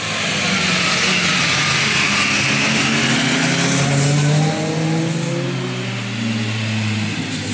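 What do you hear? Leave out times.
Motorcycle engines approaching and passing up close, the pitch rising and falling with throttle and gear changes.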